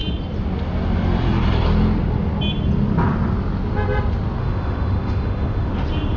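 Busy city street traffic with vehicles passing, one about one and a half seconds in. Short horn toots sound several times, the loudest right at the start.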